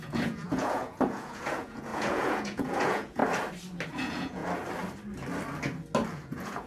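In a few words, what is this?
squeegee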